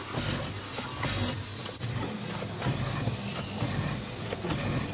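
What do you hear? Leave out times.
Mortising machine running with a steady motor hum while its bit is fed into a wooden rail, with irregular knocks and cutting noises as it chews out the wood.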